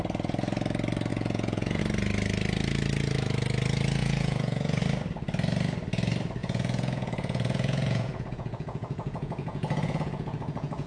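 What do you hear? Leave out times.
Microcar's motorcycle engine running loud with no muffler fitted, which makes it very noisy. It is heard first from inside the cabin while driving.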